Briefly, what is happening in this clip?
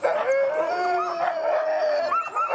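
Several sled dogs (huskies) howling together in long, drawn-out notes, one voice overlapping another at different pitches.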